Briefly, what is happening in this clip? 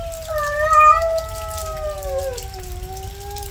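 Two cats in a standoff, yowling at each other.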